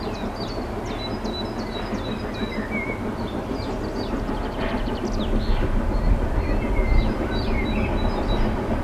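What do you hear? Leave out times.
Distant steam train, locomotive 97 501 hauling its passenger coaches, running along the line.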